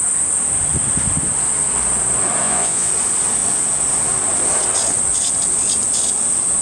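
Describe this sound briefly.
Insects chirping in one steady, high-pitched, unbroken trill.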